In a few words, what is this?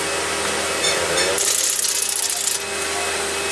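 spray paint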